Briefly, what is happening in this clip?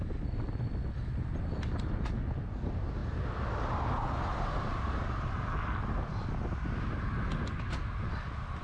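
Wind rushing over a handlebar-mounted camera's microphone as a Giant road bike rolls along an asphalt road, with a steady low road rumble.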